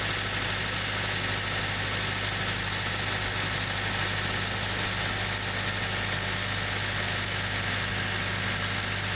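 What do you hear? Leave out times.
Mobile boat hoist's engine running steadily with an even hum as it lowers a yacht in its slings.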